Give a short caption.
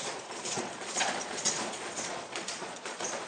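A horse's hooves thudding and scuffing on sand footing as it moves around a round pen.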